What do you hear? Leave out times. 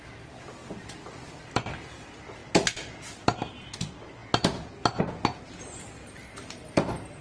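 Heavy butcher's cleaver chopping goat meat on a wooden log chopping block: about two dozen sharp chops at an uneven pace.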